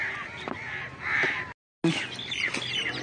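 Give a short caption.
Outdoor birds calling.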